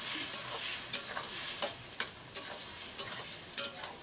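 Ridge gourd and potato pieces sizzling in hot oil in a steel wok while a metal spatula stirs them, clicking and scraping against the pan again and again.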